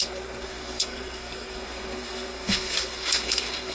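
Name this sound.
record player mechanism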